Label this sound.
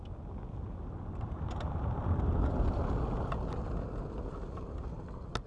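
vehicle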